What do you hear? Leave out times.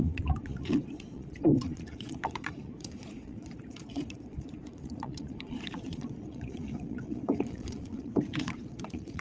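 Water sloshing and lapping against a small outrigger fishing boat, with scattered knocks and handling noises as a handline is worked by hand.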